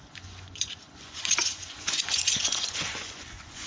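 Metal climbing hardware clinking and rope rustling as a hitch cord is worked around a climbing line, with a few sharp clinks from about a second in.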